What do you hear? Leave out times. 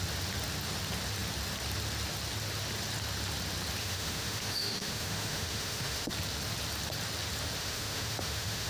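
Steady rain.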